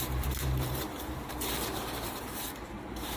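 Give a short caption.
Large ebieba wrapping leaves rustling and crackling as they are handled and folded by hand into a cone, a run of small crackles.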